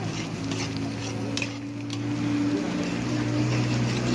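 A metal ladle stirs and scrapes instant noodles in a wet, saucy pan, in quick repeated strokes. There are two sharp metallic clicks of the ladle against the pan about a second and a half and two seconds in.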